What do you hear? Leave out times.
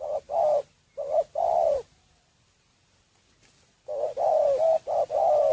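Spotted doves (terkukur) cooing.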